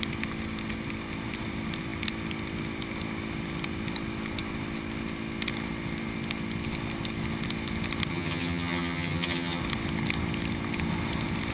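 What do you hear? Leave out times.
Supermoto engine cruising steadily at highway speed in heavy rain, mixed with wind rush and road-spray hiss and scattered light ticks.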